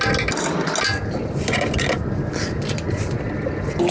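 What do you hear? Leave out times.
Metal clicks and clinks as a press jaw is fitted by hand onto a copper press fitting.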